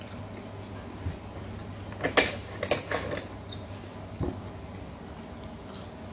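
Someone chewing kubos, an Arabic flatbread gone cold and chewy, with a few short mouth clicks and smacks a little over two seconds in, more near three seconds and once near four and a half seconds, over a steady low hum.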